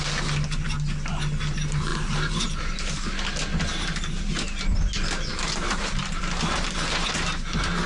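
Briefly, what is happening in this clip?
Hand pipe cutter being turned around a thick aluminium bicycle fork steerer tube: scattered sharp clicks and scrapes over a steady low hum as the cutting wheel bites slowly into the tough tube.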